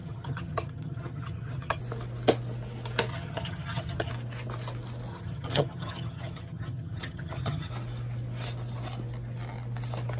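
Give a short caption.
Cardboard toy box being handled and opened: scattered taps, scrapes and rustles of the packaging.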